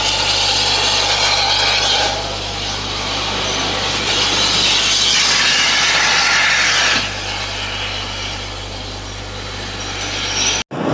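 Soundtrack of the GNSR 4-4-0 steam locomotive Gordon Highlander on an old recording with a steady mains hum under it. A louder hissing rush starts about five seconds in and lasts about two seconds. The sound cuts off sharply near the end.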